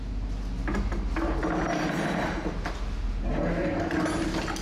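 Rubbing, scraping and light knocking of motorcycle parts being handled and fitted by hand at the handlebar and front fairing, in two longer stretches over a steady low hum.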